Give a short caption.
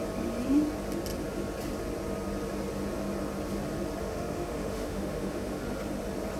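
Industrial sewing machine's motor humming steadily while switched on, with a few faint clicks of fabric and the machine being handled.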